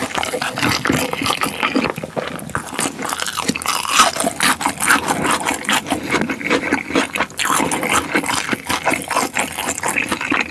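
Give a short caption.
Close-miked chewing and mouth sounds of a person eating.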